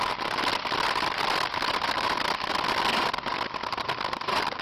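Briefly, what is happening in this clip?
Mountain bike rolling fast downhill over a rough trail and boardwalk: loud, continuous wind buffeting on the camera's microphone, mixed with the rattle and knocks of the bike over bumps.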